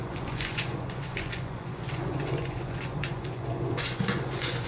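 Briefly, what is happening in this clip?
Hands working potting soil and a root ball into a plastic pot: scattered crumbly rustles and scrapes of soil and roots, with a few sharper clicks and knocks.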